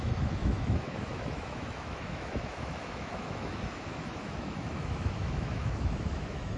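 Water rushing through a row of open dam sluice gates and churning down the spillway, a steady loud rush. Wind buffets the microphone in gusts about half a second in.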